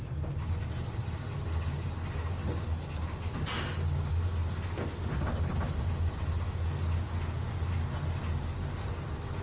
Rathauspassage elevator to parking garage
getting into and taking the elevator up to the parkplatz top floor, Aporee workshop
Germany, 2 February 2010